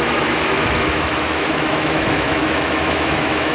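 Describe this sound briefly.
Butter and oil sizzling steadily in a stainless steel pan on an induction cooker.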